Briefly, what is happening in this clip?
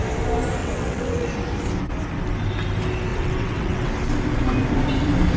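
City street ambience.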